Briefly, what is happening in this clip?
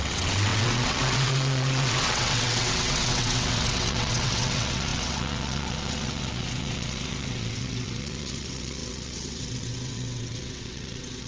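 Scag zero-turn mower engine running steadily.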